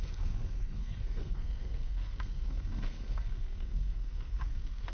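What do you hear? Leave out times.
Car driving on a bumpy dirt road, heard from inside the cabin: a steady low rumble of engine and tyres, with scattered light knocks and rattles as it goes over the rough surface.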